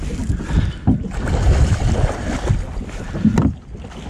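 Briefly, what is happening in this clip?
Wind buffeting the microphone on an open boat, over choppy water.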